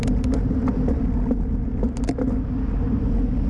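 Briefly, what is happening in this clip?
Steady rumble of a bicycle rolling on asphalt, heard through a bike-mounted camera.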